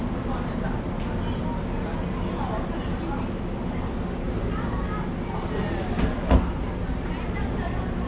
Hualien Station, Taiwan - Outside the station
Outside the station, Traffic Sound, Tourists
Zoom H2n MS+XY
29 August 2014, 10:47